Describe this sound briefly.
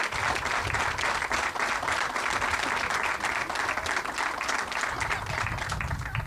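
Audience applauding.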